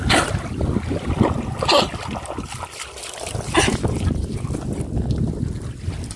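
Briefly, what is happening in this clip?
A dog wading and splashing through shallow sea water.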